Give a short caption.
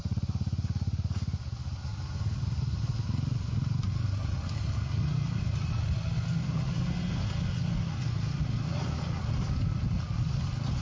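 Trail motorcycle engine running steadily at low revs, heard from on board while riding a bumpy dirt trail, with rattling and clatter from the rough ground.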